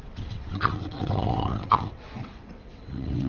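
English bulldog growling low and grumbling.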